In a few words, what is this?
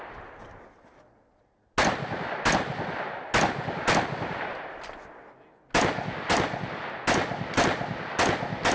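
rifle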